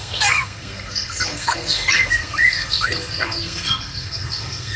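Young puppies whimpering in a series of short, high squeaky calls, each a quick rising or falling squeak, scattered through the few seconds.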